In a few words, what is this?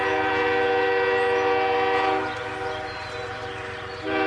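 train horn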